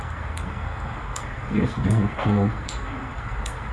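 Several isolated sharp clicks spread across a few seconds.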